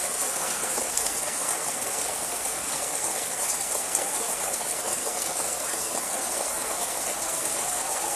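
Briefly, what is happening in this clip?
Steady rain falling on garden trees and leaves: a constant, even hiss.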